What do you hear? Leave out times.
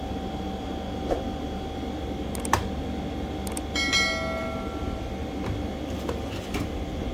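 Steady low background hum.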